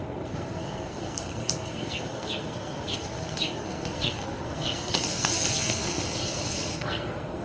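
Glass water bong being smoked: a quiet hit, with a soft hiss swelling about four and a half seconds in and easing off near the end. A regular series of short high chirps, about one every two-thirds of a second, runs alongside.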